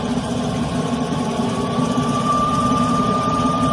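Manrod MR-1218 benchtop wood lathe running with a large log blank on the spindle while its speed is turned up from about 800 to 1,000 RPM. A steady motor hum sits under a whine that rises slightly in pitch and grows louder about halfway through.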